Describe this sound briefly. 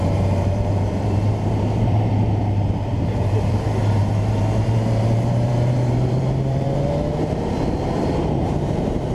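Motorcycle engine running at road speed.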